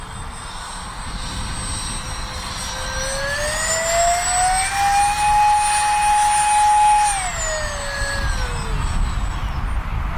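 A 50 mm electric ducted fan on a 4S battery in a 3D-printed Avro Vulcan model whines in flight. Its pitch rises as the throttle is opened about two and a half seconds in, holds high for about two seconds as the model climbs steeply, then falls as the throttle comes back.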